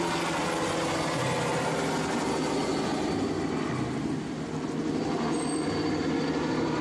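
Light two-bladed helicopter flying low past, its turbine engine and rotor making a loud, steady noise.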